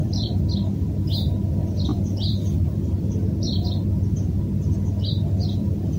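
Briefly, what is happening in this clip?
Small birds chirping.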